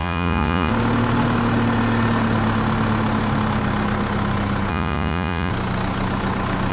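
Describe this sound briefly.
A vehicle engine running steadily.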